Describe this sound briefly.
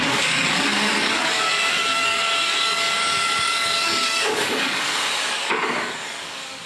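Electric power drill: two short blips of the trigger.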